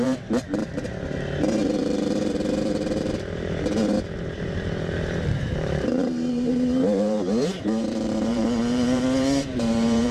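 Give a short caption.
Yamaha YZ85 two-stroke dirt bike engine revving hard across open ground, its pitch climbing and dropping again and again through the gears.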